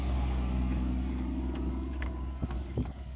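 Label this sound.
tractor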